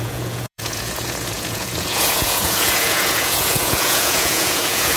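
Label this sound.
cooking pot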